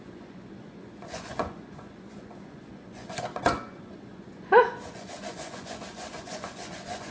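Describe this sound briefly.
Asian pear being grated on a metal box grater: soft rasping strokes of the pear flesh against the grater teeth.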